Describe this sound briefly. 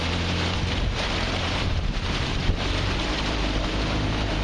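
Small launch's outboard motor running steadily at low speed, a constant low hum, mixed with wind buffeting the microphone.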